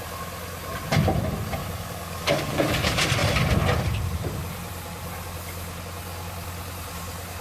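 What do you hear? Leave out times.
Mercedes-Benz Unimog road-rail vehicle's diesel engine running steadily as it powers its hydraulic crane.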